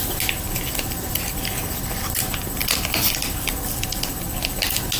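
Light, scattered clicks and crinkles of a thin plastic clamshell food container and small tomatoes being handled, irregular and spaced out.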